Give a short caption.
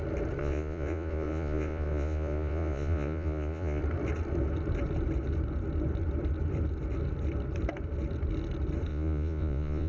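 Steady rush of wind buffeting the microphone of a handlebar-mounted camera on a bicycle descending at speed, mixed with the hum of tyres on tarmac.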